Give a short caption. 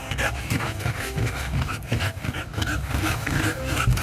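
Bully-breed dogs making pig-like grunts and breathing noisily in short, irregular bursts while being scrubbed in a tub of soapy water, with some water splashing.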